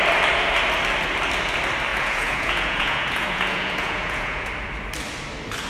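Spectators applauding after a point in a table tennis match, the clapping fading away gradually.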